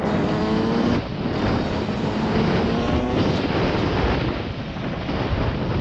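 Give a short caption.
2020 Yamaha YZ125 two-stroke single-cylinder motocross engine running under load as the bike is ridden, its pitch climbing and dropping with the throttle, with a few brief dips in level.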